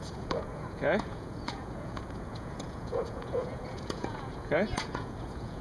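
Sharp pops of a tennis ball on a hard court: a clear strike under two seconds in, a few faint ticks, then the loudest pop about five seconds in.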